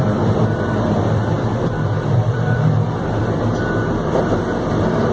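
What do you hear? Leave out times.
New Holland RG140B motor grader running, heard from inside its cab: a steady diesel engine hum.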